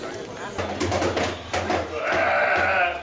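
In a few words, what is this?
human voice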